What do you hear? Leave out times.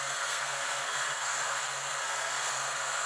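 Twin turboprop engines of a Grumman E-2C Hawkeye, with eight-bladed propellers, running steadily as it taxis, a loud drone with a low propeller hum.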